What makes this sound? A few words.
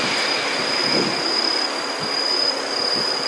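insect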